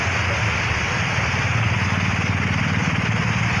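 An engine running steadily in the background: a low drone with a fast, even pulse.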